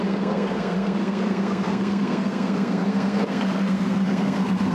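Outboard motors of a large center-console powerboat running at speed: a loud, steady engine drone over the rushing hiss of its spray and wake.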